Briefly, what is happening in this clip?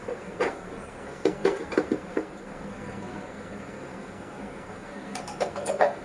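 Clatter and knocks of a clear plastic hand chopper's bowl and parts being handled and set down on a counter.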